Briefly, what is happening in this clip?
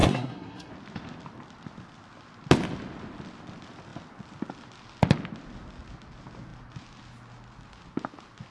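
Fireworks going off.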